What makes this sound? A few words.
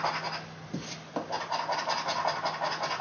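scratch card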